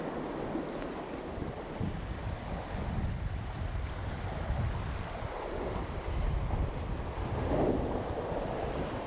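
Ocean surf washing over shoreline rocks, swelling and easing, with wind buffeting the microphone.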